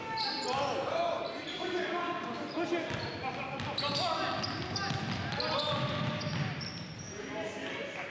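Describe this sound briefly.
Basketball game sounds in a gymnasium: a ball bouncing on the hardwood court amid players' unclear shouts and calls, echoing in the hall.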